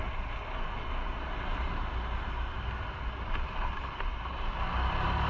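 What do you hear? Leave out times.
Motorcycle on the move, with steady engine and road noise.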